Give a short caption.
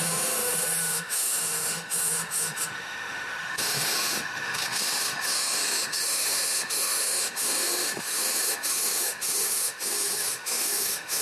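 A gouge cutting into a large wooden blank spinning on a wood lathe: a continuous rough shaving and scraping noise, broken by many brief gaps as the tool eases off, over a steady hum.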